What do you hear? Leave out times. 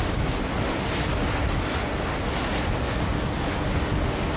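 Wind buffeting the microphone: a loud, gusty rushing noise that swells and eases.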